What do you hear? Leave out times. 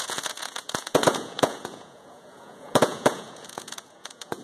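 Fireworks and firecrackers going off in quick, irregular bangs.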